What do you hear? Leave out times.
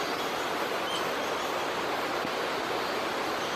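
Steady forest ambience.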